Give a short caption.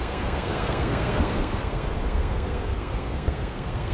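Shallow ocean surf washing and breaking around a wader's legs, with wind rumbling on the microphone.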